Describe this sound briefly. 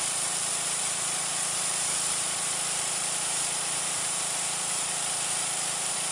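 Troy-Bilt 2200 psi pressure washer running, its engine hum under a steady hiss of water from an oscillating tip blasting concrete.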